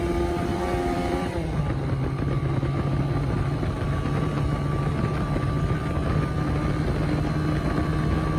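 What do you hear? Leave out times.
Honda 125 motorcycle's single-cylinder four-stroke engine running under way.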